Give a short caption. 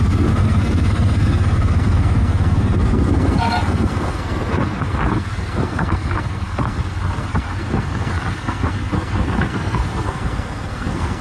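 Auto-rickshaw's engine running as it drives, with road and wind noise heard from inside the open cab.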